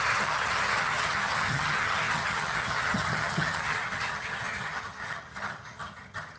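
Audience applauding, thinning out into scattered claps and dying away near the end.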